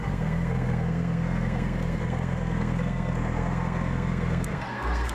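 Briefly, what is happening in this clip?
2007 Yamaha R6's inline-four through a Leo Vince aftermarket exhaust.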